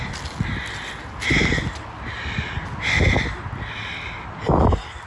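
A man breathing hard in slow, regular breaths, about one every second and a half, with low thumps in time with them; the loudest thump comes near the end. He is out of breath from climbing a steep hill.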